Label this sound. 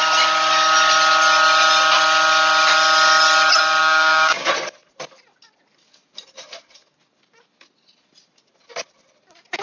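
woodworking tools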